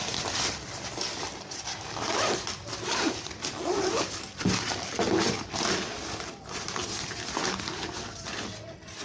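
Thin nylon backpack fabric rustling and crinkling as it is handled, with a zipper being pulled; the sharpest, loudest rasps come about four and a half to five and a half seconds in.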